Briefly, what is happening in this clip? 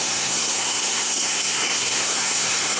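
Pressure washer spraying a jet of water onto the finned coil of a dismantled portable air conditioner to clean it: a steady, loud hiss of spray without a break.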